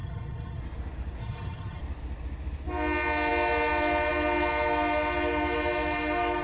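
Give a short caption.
Diesel freight locomotives rumbling past.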